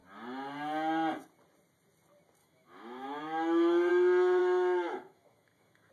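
A cow mooing twice: a short moo of about a second, then a longer, louder moo of about two seconds. Each rises in pitch at the start and then holds steady.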